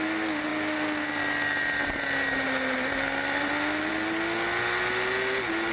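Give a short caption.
A racing sport motorcycle's engine at high revs, recorded onboard. It climbs in pitch and steps down at each upshift along the straight.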